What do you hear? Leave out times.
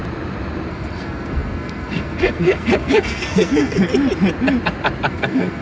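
Steady low background rumble inside a car.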